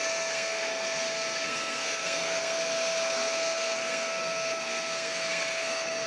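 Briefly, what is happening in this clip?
Kent Vortex 15-litre wet-and-dry vacuum cleaner running steadily. Its motor gives a constant whine over the rush of air drawn in through the long wand as it sucks dust and cobwebs off a wall.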